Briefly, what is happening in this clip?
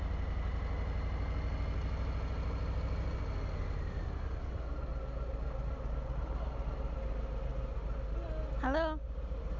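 2019 Harley-Davidson Low Rider's Milwaukee-Eight V-twin engine running at low road speed, heard from the rider's seat.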